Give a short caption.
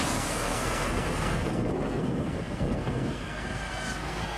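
Hino 500 dump truck's diesel engine and tyres passing close by through a bend.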